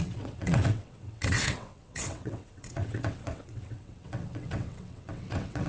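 Nylon zip tie being threaded through the plastic X carriage and pulled tight around the timing belt. Faint clicks and handling rustle, with two louder short rasps around one and a half seconds in.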